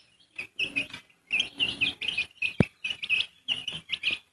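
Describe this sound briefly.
Young chickens peeping and clucking in runs of many short, high calls.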